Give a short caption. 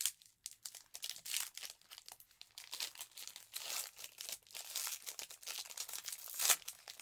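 Foil wrapper of a 2020 Donruss football card pack crinkling and tearing as it is pulled open by hand, in a run of irregular crackles.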